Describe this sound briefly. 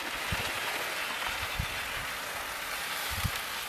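Bananas sizzling on a hot stone slab over embers.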